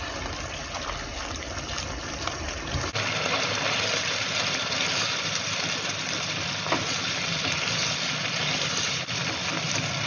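Chicken pieces in tomato masala sizzling and frying in a nonstick pan while being stirred, with the sauce cooking down as the chicken's own liquid dries off. The sizzle gets louder about two and a half seconds in.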